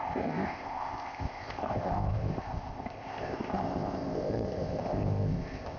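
Muffled rushing water noise picked up by a camera underwater, with a low swelling pulse about every three seconds.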